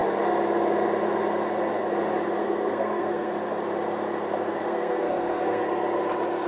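Diesel engine of a Cat 523B tracked tree cutter running steadily, a drone with a few held tones that fades slightly toward the end.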